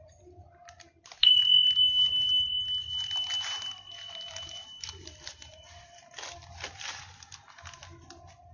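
Thin black plastic nursery bag crinkling and tearing as it is peeled off a sapling's soil ball. About one and a half seconds in, a bell-like chime sounds one high steady tone, the loudest sound, fading away over about five seconds.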